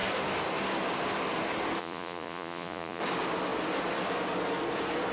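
A field of 410 sprint cars racing together, their unmuffled 410-cubic-inch V8s running hard with several engine notes overlapping in one loud, steady din.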